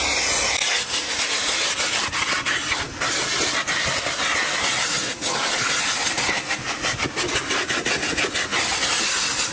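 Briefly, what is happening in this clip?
Coin-operated car-wash vacuum running, its hose nozzle drawn over a car's carpet floor mat and sucking up sand and grit, which crackles and rattles through the hose.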